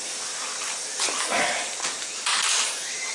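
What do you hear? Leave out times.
A few light clicks and knocks from handling a radio-controlled car's plastic body and its clips.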